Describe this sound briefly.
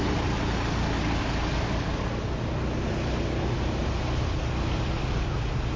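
Go-kart engine running hard on track, its pitch rising and falling with the revs through the corners.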